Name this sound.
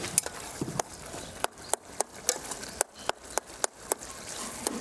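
spoon in pot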